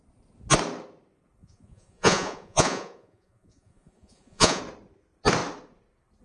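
Five 9mm pistol shots from an Arsenal Firearms Strike One Speed, fired at an uneven pace: a pair close together, then singles. Each is a sharp crack with a brief fading echo.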